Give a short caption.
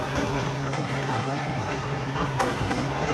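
Case IH 2144 combine harvesting soybeans: the machine runs steadily under a dense clatter from the 1020 bean head's turning reel, cutter bar and auger taking in the crop.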